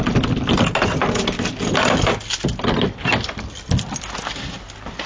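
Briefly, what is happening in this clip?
Keys jangling and rattling at a wooden door's lock and metal slide bolt as the door is unlocked and opened.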